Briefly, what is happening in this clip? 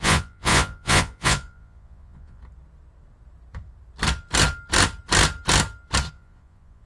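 Cordless impact driver with a star bit, loosening the bolts on a Renault F7P 16-valve cylinder head, blipped in short bursts of hammering: four runs of five or six quick blips, each run with the motor's whine under it. The bolts are tight and the tool is used to break them free.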